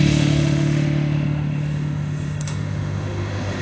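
Massey Ferguson 385 tractor's four-cylinder diesel engine idling steadily, slowly getting quieter.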